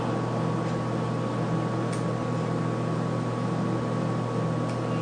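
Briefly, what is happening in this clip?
Steady low electrical hum with a thin faint whine above it, and three faint light clicks as small parts are handled on a bare graphics card board.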